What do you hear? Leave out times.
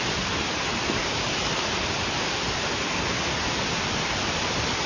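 Steady hiss with no clear events or tones.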